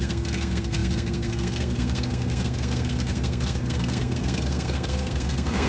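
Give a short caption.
Supercharged Ford Coyote 5.0 V8 in a drag car.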